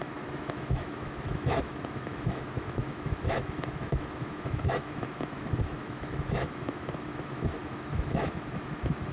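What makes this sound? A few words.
sewing needle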